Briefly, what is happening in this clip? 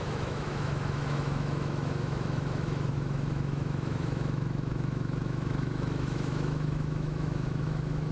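Royal Enfield Classic 350's single-cylinder engine running steadily while riding, through a Hitchcock's de-cat exhaust pipe, its note holding almost level throughout.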